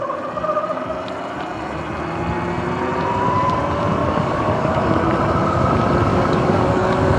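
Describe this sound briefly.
Electric dirt bike's motor whining as it rides.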